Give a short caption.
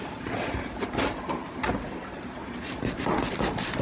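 Knife sawing through a crusty seeded roll.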